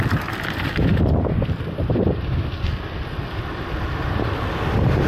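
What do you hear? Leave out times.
Wind buffeting the microphone of a phone carried on a moving bicycle.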